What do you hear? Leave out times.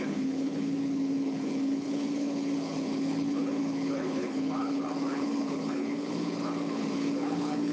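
Steady engine drone of a 1:8 scale radio-controlled Leopard 2A4 model tank driving over rough ground, its pitch wavering slightly.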